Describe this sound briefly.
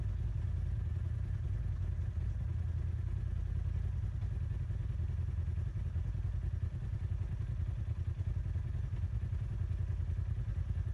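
Polaris RZR side-by-side engine idling steadily.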